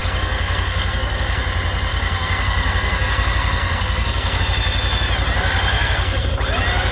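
UTV engine idling with a steady, fast low pulse.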